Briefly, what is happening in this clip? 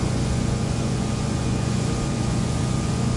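Jeanneau NC11 powerboat running fast under engine power: a steady engine drone with the rush of wake water and wind.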